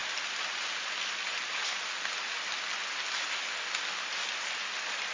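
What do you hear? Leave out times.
Steady rain falling on a surface: a dense, even hiss of drops with many small individual drop ticks, without thunder.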